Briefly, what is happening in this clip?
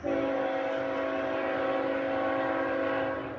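Diesel locomotive air horn sounding a chord of several notes.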